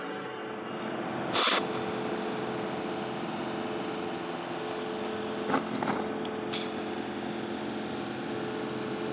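TIG welder's steady electric hum while welding a steel bike sprocket onto a chainsaw clutch drum, with one loud short crackle about a second in and a few brief sharp clicks later.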